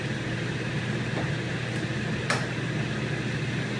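Steady low hum of room air conditioning, with a few sharp clicks. The loudest click comes about two seconds in, as the aluminium crutches and shoes are set down on the tiled floor during crutch-walking practice.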